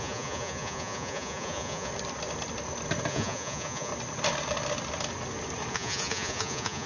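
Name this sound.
lentils pouring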